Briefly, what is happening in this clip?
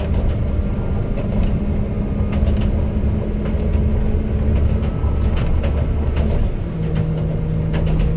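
Class 197 diesel multiple unit heard on board while running: a steady engine drone whose pitch steps up and down a few times, over a low rumble from the running gear.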